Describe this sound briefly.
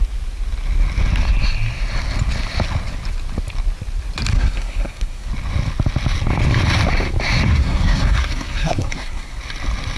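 Close handling noise from landing and unhooking a small fish: irregular clicks, knocks and rustles of rod, line, pliers and fish, over a low rumble.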